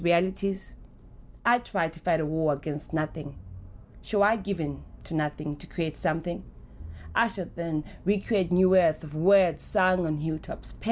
The Book Cafe, Harare, Zimbabwe - Barbra Breeze Anderson - Sorrow...
19 October 2012, ~17:00